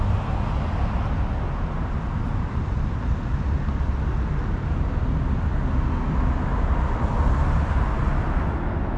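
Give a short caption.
Street traffic noise with cars passing.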